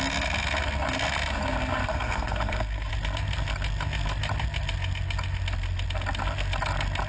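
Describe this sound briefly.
ATV engine running continuously under load while the quad is ridden along a dirt track, heard close up from its own handlebars.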